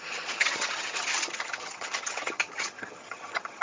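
Crinkling and crackling of food packaging being handled close by, dense for about the first three seconds, then thinning to a few scattered clicks.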